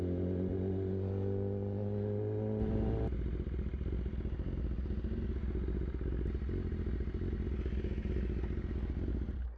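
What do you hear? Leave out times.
BMW S1000RR inline-four motorcycle engine, fitted with an Akrapovic exhaust, running under the rider.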